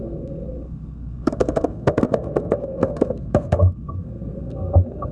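Eerie analog-horror soundtrack: a low rumbling drone with a steady hum. About one and a half seconds in, a rapid run of sharp crackling clicks lasts about two seconds, followed by three deep thuds spaced roughly a second apart.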